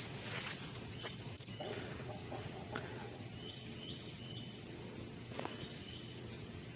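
Insects droning steadily at one high pitch, with a few faint clicks and three short faint chirps a little past halfway.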